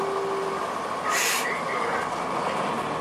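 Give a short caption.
A 2002 Blue Bird CS transit bus on the move, heard from inside: its Cummins ISC six-cylinder diesel running.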